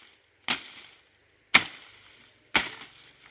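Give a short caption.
Chopping through plant stems and brush with a hand blade.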